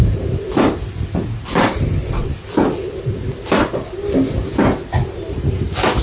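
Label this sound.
balloon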